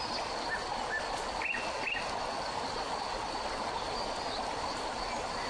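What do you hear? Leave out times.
River water running steadily, with a constant high trill of insects and birds calling several times in quick runs of four or five notes.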